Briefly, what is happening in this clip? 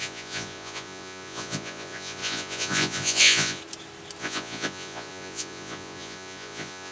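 Trowel scraping polymer-modified thinset across the back of a marble tile, a run of short, irregular scrapes and metallic clicks.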